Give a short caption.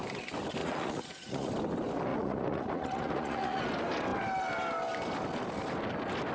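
Wind buffeting the microphone, a loud, steady rushing noise with low rumble.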